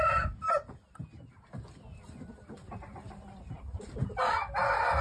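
Shamo gamefowl in their pens calling loudly: a short harsh call at the start and a longer one about four seconds in.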